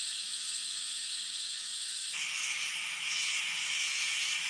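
Combination belt and disc sander running as a phenolic knife handle is sanded: a steady motor whir under a high abrasive hiss. About two seconds in the sound changes abruptly, from sanding on the disc to sanding on the belt.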